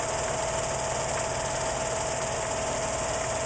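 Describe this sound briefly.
Film projector running: a steady mechanical whir with a constant high hum that stays the same throughout.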